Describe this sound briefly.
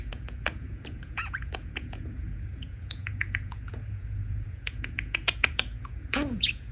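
Budgerigar chattering quietly.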